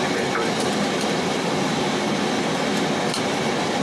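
Steady rushing noise inside the cockpit of an Airbus A320-family airliner on approach: airflow past the nose mixed with the hiss of the ventilation fans. One sharp click about three seconds in.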